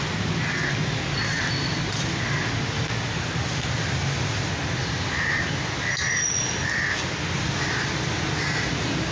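Birds calling outdoors: short calls repeated in loose groups every second or so, with a sharp click about six seconds in.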